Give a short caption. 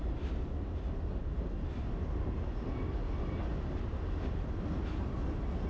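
A passenger train rolls along with a steady rumble and a few clicks from the wheels.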